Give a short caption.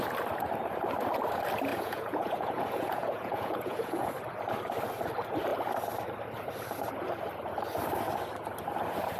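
Shallow river running over a stony riffle.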